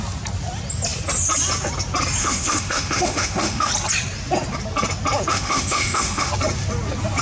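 Animal calls: short notes repeated several times a second, with high thin falling chirps above them.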